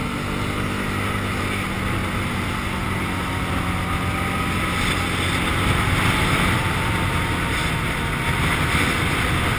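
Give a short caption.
ATV engine running under way.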